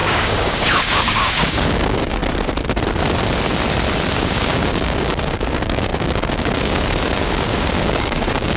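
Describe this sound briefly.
Steady wind noise on a helmet camera's microphone at the open door of a jump plane, mixed with the aircraft's engine noise.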